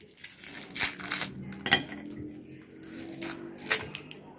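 Lollipops and foil-wrapped hard candies being handled on a ceramic plate: wrappers crinkling, with a few sharp clicks of candy knocking against the plate, the loudest near the end.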